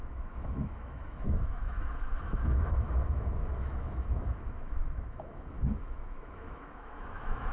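Whitewater rapids rushing steadily around a kayak, with a low rumble of buffeting and several dull thumps.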